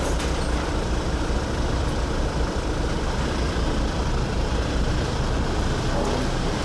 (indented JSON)
{
  "title": "Dresden Fährstelle Kleinzschachwitz, Dresden, Deutschland - Car and passenger ferry Pillnitz",
  "date": "2013-08-07 16:02:00",
  "description": "Car and passenger ferry Pillnitz\nwith Olympus L11 recorded",
  "latitude": "51.01",
  "longitude": "13.86",
  "altitude": "109",
  "timezone": "Europe/Berlin"
}